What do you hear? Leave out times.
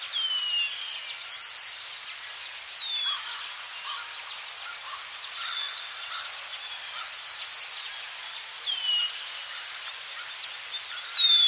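Ambient forest soundscape: insects chirping in a fast, even pulse.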